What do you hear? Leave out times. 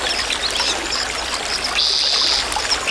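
Flowing stream water rushing steadily over rocks.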